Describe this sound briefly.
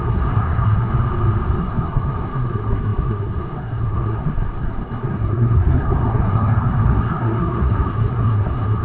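Sport motorcycle engine heard from on board while riding.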